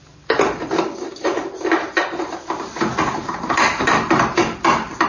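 A new spin-on oil filter being screwed by hand onto the mount of a Kawasaki V-twin lawn tractor engine: a quick run of small irregular clicks and scrapes of hand and metal can on the threads, starting about half a second in.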